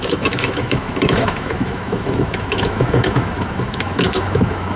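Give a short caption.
Scattered small clicks and rattles of a plastic reflector and an LED 194 bulb being fiddled into an overhead map-light housing.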